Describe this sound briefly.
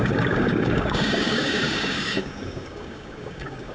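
Scuba diver breathing through a regulator underwater, about five slow breaths. Each has a rush of exhaled bubbles and a short high hiss of the regulator on the inhale, with quieter pauses between.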